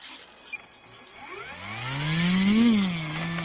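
Electric motor and propeller of an E-flite Cessna 150 Carbon-Z RC plane throttling up for takeoff: a whine that comes in about a second in, rises in pitch to a peak, then drops and settles at a steady lower pitch as the plane climbs away.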